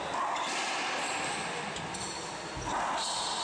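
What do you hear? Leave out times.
Racquetball rally in a reverberant court: the ball thudding off racquets, walls and floor over a loud, steady echoing din.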